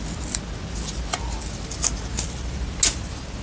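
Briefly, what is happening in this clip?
Sheet of paper rustling and crinkling as it is handled and wrapped around a PVC pipe, with a handful of sharp snaps and clicks scattered through.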